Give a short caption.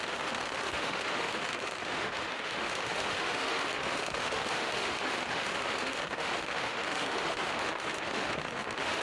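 Mountain bike riding fast over a gravel dirt track: tyre noise on loose stones and wind on the microphone make a dense, steady hiss.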